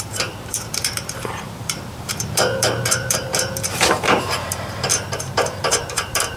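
Irregular small metallic clicks and ticks as hex nuts are hand-threaded onto an A/C condenser fan motor's mounting studs against its steel wire grille, some clicks briefly ringing.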